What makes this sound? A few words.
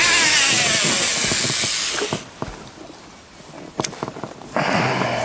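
electric motor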